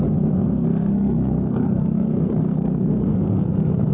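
A Yamaha Mio Gravis 125 cc scooter's engine running steadily while being ridden, its pitch rising and easing off slightly about a second in.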